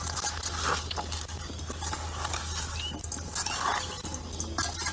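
Metal spoon stirring and tossing spice-coated raw potato wedges in a stainless steel bowl: irregular scraping and clinking of spoon against bowl.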